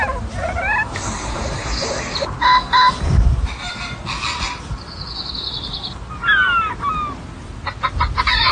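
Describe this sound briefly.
A string of short recorded bird calls of different species played one after another through a tablet's speaker as the pictures are tapped. Some are rapid trills, others single rising or falling notes.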